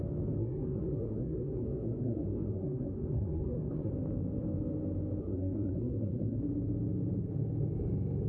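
Motorcycle engine running at road speed, with wind and road rumble on the bike-mounted microphone. The engine note sags slowly, then climbs again near the end.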